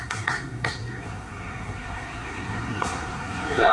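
Sparse hand claps from a spectator applauding good batting: about four sharp claps in the first second, one more near the end, with a quieter lull between. A man's voice starts just before the end.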